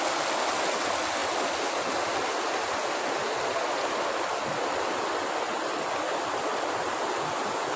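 Fast, muddy river rushing and splashing over stones and boulders: a steady roar of turbulent water. The river is running brown with sediment after a volcanic flash flood (galodo).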